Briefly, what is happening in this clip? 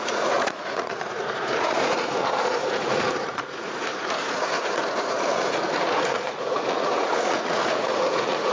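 Skateboard wheels rolling over concrete, a steady gritty rumble, with about half a dozen sharp clacks of the board striking the ground scattered through.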